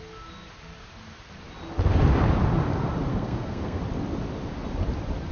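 Rain falling on water, with a loud roll of thunder that breaks in suddenly about two seconds in and rumbles on, slowly fading.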